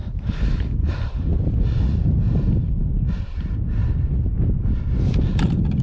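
Wind buffeting the microphone, a steady low rumble, with short rustling noises about every half second.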